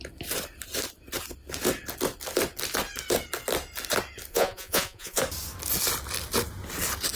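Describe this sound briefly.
Purple foaming slime being worked by hand, giving sparse sticky clicks and pops.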